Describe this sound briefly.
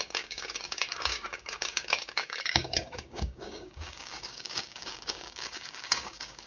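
Handling a Funko Soda can and the black plastic bag that holds the figure: the plastic crinkles and rustles, with many sharp clicks and clinks and a few dull knocks against the can and table.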